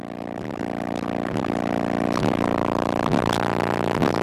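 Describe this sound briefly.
Sundown 15-inch car subwoofer playing bass at extreme excursion.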